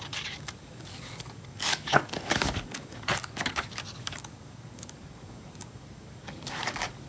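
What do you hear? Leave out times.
Paper pages of a paperback book being turned and flipped by hand.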